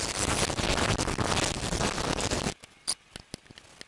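Hand gasket scraper scraping old gasket material off the flange of a steel differential cover, a continuous scrape that cuts off suddenly a little over two seconds in, followed by a few faint clicks.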